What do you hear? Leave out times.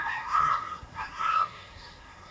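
Geese honking: a flock's overlapping calls in two bursts.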